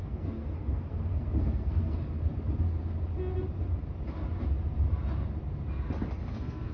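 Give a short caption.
Tipper lorry's diesel engine rumbling steadily, heard from inside the cab, with scattered rattles and knocks.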